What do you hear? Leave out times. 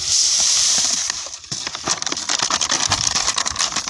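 Onion seed and its plastic packet being handled.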